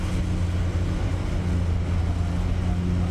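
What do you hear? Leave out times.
Heavy diesel machinery engine running steadily with a low hum.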